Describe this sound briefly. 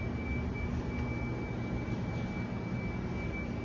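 Steady low rumbling hum of a large store's background, with a thin, constant high-pitched tone over it.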